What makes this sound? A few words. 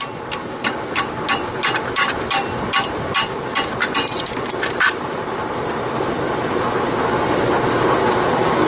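mallet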